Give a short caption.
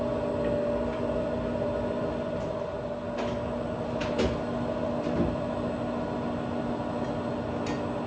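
Large metal lathe running steadily with a custom alloy wheel spinning in its chuck.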